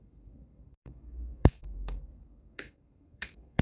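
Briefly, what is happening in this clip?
GodHand plastic nippers snipping plastic model-kit parts off the runner.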